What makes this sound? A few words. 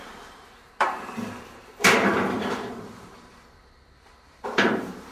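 knock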